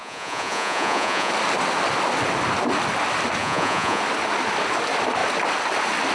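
Water rushing along the hulls of a sailing trimaran, with wind. It fades in at the start and holds steady, broken by a few sharper splashes.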